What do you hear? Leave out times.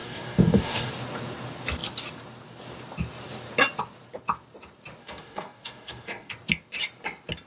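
Kitchen knife chopping fresh parsley on a thick wooden chopping block.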